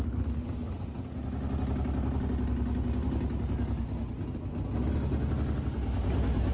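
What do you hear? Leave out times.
USAC Silver Crown race car engines running on a dirt mile track. The sound swells and fades several times as the cars pass and accelerate.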